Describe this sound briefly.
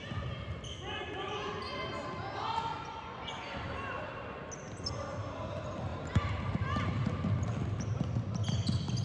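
Basketball game in a gym hall: a basketball bouncing on the hardwood court, with players' and spectators' voices echoing through the hall.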